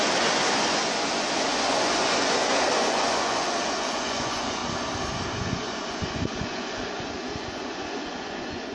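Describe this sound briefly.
A Mark 3 passenger train passing non-stop through a station at speed.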